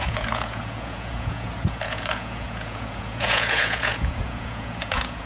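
Small craft beads clicking and rattling: light clicks as beads are picked up and set down, and a longer rattle about three and a half seconds in as the jar of beads is handled.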